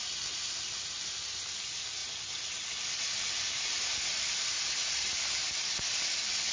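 Chunks of seasoned beef tenderloin sizzling steadily in hot oil in a frying pan as they are laid in to sear.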